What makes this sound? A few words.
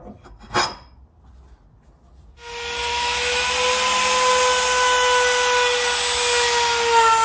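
trim router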